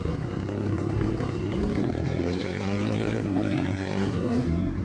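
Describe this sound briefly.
Dirt bike engine running and revving up and down as it rides a rough dirt trail, its pitch rising and falling again and again.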